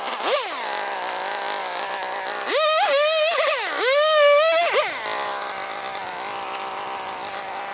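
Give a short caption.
A dog whining: a short rising-and-falling cry.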